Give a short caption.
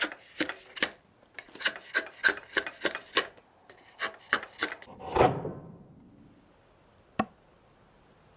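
Restored antique drawknife shaving a wooden board.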